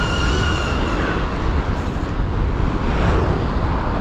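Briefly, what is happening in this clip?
Road traffic heard from a moving bicycle, cars and scooters passing, with wind rumbling on the microphone.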